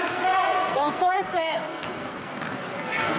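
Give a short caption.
Echoing gym sound of a youth basketball game: a basketball dribbling on the hardwood court under shouting voices from players and spectators.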